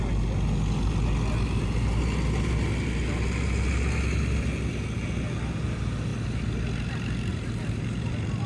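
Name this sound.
truck engine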